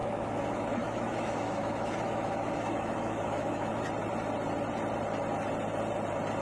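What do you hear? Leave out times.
Diesel engines of a JCB 3DX backhoe loader and a John Deere 5310 tractor running steadily while the backhoe digs and loads soil.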